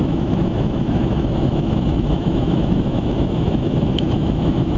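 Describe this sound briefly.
Steady, dense cabin noise inside a Boeing 737-200 Advanced in flight: the rush of airflow and the low rumble of its Pratt & Whitney JT8D turbofans, unchanging throughout.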